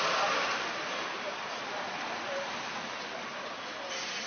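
Street traffic with double-decker buses and cars passing close, mainly engine and tyre noise, loudest at the start. A short hiss comes near the end.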